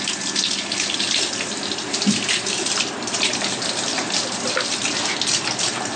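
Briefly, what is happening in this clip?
Water running from a garden hose and splashing over a snake's body into a plastic basin as hands rub it clean, with irregular splashes throughout.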